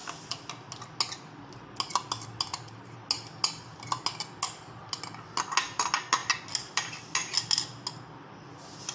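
Steel spoon clinking and scraping against a glass bowl while thick yogurt is scooped and tipped out into a ceramic bowl: a run of quick sharp clinks, thickest between about five and eight seconds in.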